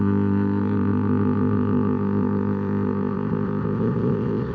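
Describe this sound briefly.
Federal Signal STH-10 outdoor warning siren winding down after its attack-signal test: one steady wail that slides slowly and evenly down in pitch and fades as the rotor loses speed.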